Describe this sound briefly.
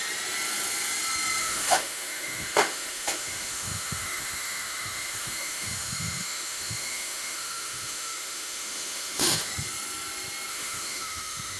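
Electric motors of a small toy RC helicopter whining as its rotors spin.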